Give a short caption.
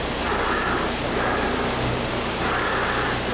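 A climber breathing hard close to the microphone.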